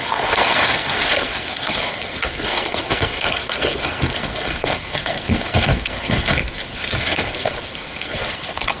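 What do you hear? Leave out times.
Hands working with dry leaves, sticks and soil: irregular rustling and crinkling with scattered sharp clicks and knocks.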